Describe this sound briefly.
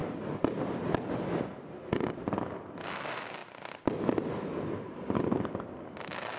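Celtic Fireworks Mother Load, an 85-shot 20 mm firework cake, firing its last shots.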